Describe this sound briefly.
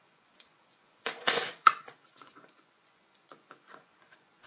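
Small metal clinks and clicks as a brass padlock cylinder and its keys are handled.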